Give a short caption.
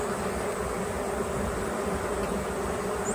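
Honey bees buzzing steadily around an opened hive, a faint, even hum.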